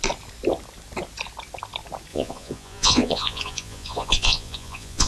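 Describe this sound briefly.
A man eating: chewing and smacking, with many short sharp clicks.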